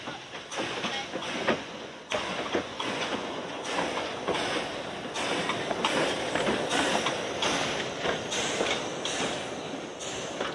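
Narrow-gauge steam train running by, with a rapid, irregular series of clicks and knocks over a steady rushing noise that grows a little louder.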